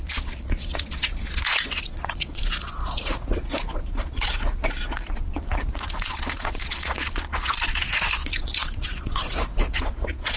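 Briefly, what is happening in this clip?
Close-miked crunching and chewing of flaky egg tart pastry, irregular crisp crackles and bites, with light crinkling from the aluminium foil tart cups being handled.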